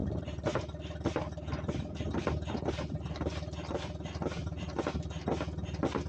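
Foot-operated bellows pump inflating a rubber dinghy, with a rush of air at each repeated press of the foot. A steady low hum runs underneath.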